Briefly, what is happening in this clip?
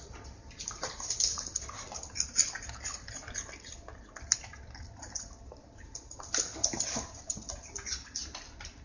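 Small dogs crunching and chewing crisp pieces of raw bok choy, an irregular run of wet crunches and clicks, with claws ticking on a tile floor.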